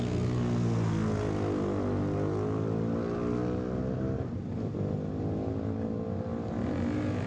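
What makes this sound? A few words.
motorcycle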